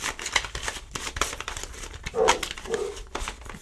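Rapid plastic clicking and clacking of a YuXin Penguin 2x2 puzzle cube being turned fast to finish a solve with a Y perm. Two short, louder sounds come about two and a half and three seconds in.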